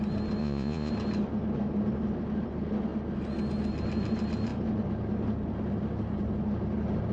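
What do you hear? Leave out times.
Tractor engine idling steadily.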